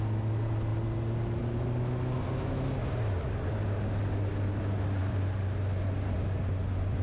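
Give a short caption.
Motorcycle engine running under way.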